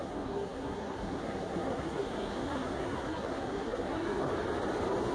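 A steady rushing noise that swells a little toward the end.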